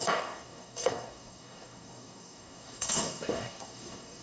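Chef's knife chopping onion on a wooden cutting board: two sharp knocks about a quarter second and a second in. A short clatter near three seconds.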